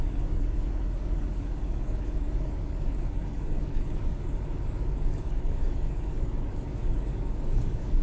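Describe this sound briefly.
Camper van driving, heard from inside the cab: steady engine and road rumble.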